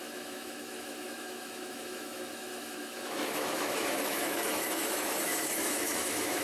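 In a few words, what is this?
drill press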